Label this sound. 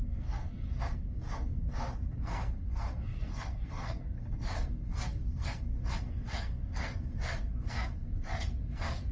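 dog brushing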